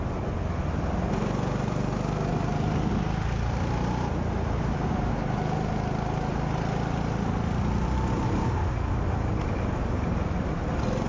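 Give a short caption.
Go-kart engine running hard, heard from the driver's seat.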